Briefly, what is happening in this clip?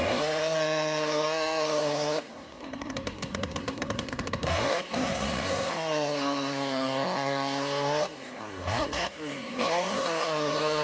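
Husqvarna two-stroke chainsaw revving up and cutting through a log at full throttle. The engine drops back briefly several times between long stretches of steady high revs in the cut.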